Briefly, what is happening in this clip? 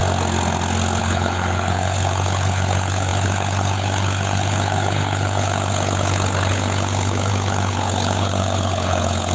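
New Holland 5500 tractor's diesel engine running steadily at a constant pitch while hauling a heavily loaded sugarcane trailer, working hard under a load heavy enough to lift the tractor's front wheels.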